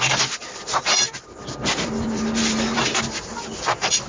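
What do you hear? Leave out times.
Dough wrapped around a long thin oklava rolling pin, rolled back and forth under the palms on a floured table to thin it for mantı: scattered light clicks and knocks of the pin and hands.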